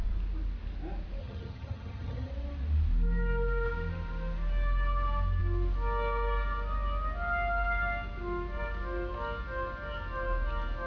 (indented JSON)
{
  "title": "vianden, grand rue, fanfare from the castle",
  "date": "2011-08-09 16:24:00",
  "description": "In the morning time. Walking up the cobblestone street at the medieval festival weekend of the town. The fanfare sound coming from the caste.\nVianden, Hauptstraße, Fanfare vom Schloss\nMorgens. Auf dem Weg hinauf zum Mittelalterfestival der Stadt. Die Fanfare erklingt aus dem Schloss.\nVianden, rue principale, fanfare du château\nLe matin. En chemin vers le festival médiéval de la ville. Le son de la fanfare en provenance du château.\nProject - Klangraum Our - topographic field recordings, sound objects and social ambiences",
  "latitude": "49.93",
  "longitude": "6.20",
  "timezone": "Europe/Luxembourg"
}